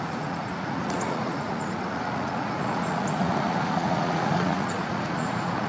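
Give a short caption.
Outdoor ambience.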